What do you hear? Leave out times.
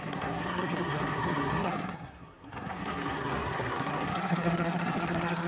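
Sewing machine stitching machine embroidery on cloth.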